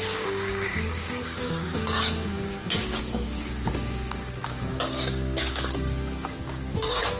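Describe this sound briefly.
Metal ladle scraping and clinking against a steel wok as pork hock slices with onion are stirred and fried in hot oil, with sizzling under it. The scrapes come irregularly, several times.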